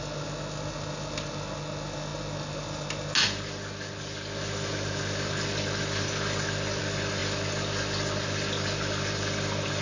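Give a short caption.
Steady hum of a crab tank's pump with a watery hiss.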